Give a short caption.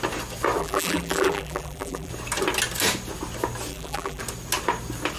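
A 3.5-inch hard drive in its snap-on side rails clicking and knocking against a PC case's drive bay as it is slid in and pushed into place by hand. The clicks are irregular and scattered.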